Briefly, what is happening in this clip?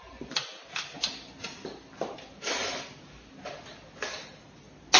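Clicks and metallic knocks from an aluminium-and-steel podium as its chrome handle and top panel are handled.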